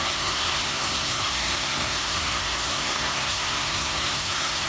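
Small waterfall spilling off a rock ledge into a pool: a steady, even rush of falling water.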